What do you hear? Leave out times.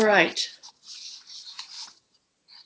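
A person's voice.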